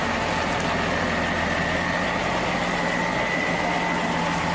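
M35A2 army truck's multifuel diesel engine running steadily at low revs, with a steady high whine over it.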